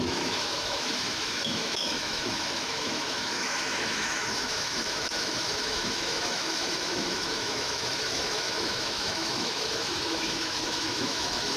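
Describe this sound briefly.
Chicken and onions sizzling steadily in oil in an aluminium pressure cooker.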